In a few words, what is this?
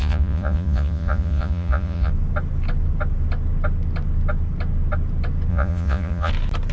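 turn signal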